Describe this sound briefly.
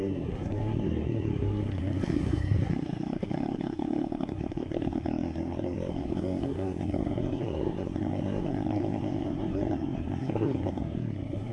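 Pit bike's single-cylinder engine running under load, its pitch rising and falling as the throttle opens and closes, with the bike clattering over a rough dirt track.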